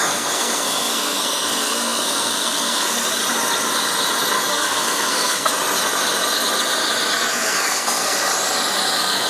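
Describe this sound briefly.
Everlast air plasma cutter firing on a Langmuir Crossfire Pro CNC plasma table, cutting steel plate.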